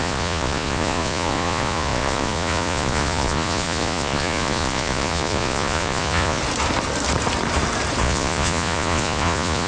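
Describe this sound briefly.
Torrential rain pouring onto a wet, water-covered street: a steady, dense hiss full of fine drop patter.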